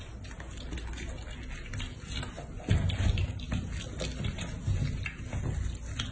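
A small pig chewing and slurping a juicy peach, with many quick wet smacking and crunching clicks. From about two and a half seconds in there are also a few louder low thumps.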